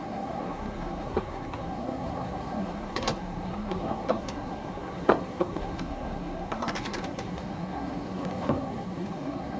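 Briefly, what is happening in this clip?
Sailing yacht's inboard diesel engine running steadily at low revs, keeping the boat head to wind.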